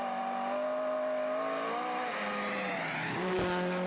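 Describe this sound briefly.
Historic rally cars at full speed on a gravel special stage, engines revving hard and falling away as the drivers shift and lift, in several separate passes cut together.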